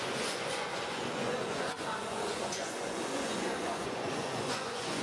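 Automatic vertical vegetable vacuum packing machine running, a loud steady mechanical clatter with no pauses.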